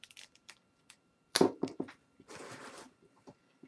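Knife cutting into a vacuum-sealed plastic bag: small crinkles and clicks, a sharp snap about one and a half seconds in, then a short scratchy rasp as the plastic is slit.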